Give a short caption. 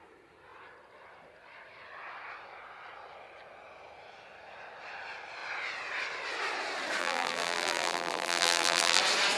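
Jet turbine of a radio-controlled model F-104 Starfighter flying past.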